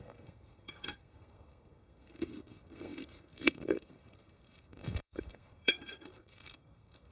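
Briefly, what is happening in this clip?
Hands preparing food: irregular scraping and tearing.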